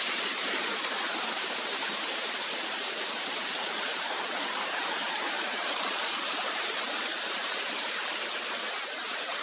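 Mountain waterfall pouring into a rock pool, a steady rush of water heard close up, growing gradually a little quieter toward the end.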